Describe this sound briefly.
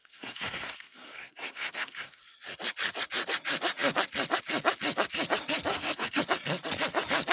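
Small folding hand saw cutting through a dry fallen branch of hard, frozen wood. A few scattered strokes start the cut.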